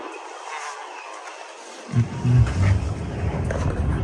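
The concrete pump's diesel engine running at a steady idle, a low rumble; the rumble drops away for about the first two seconds, leaving a thin hiss, then comes back.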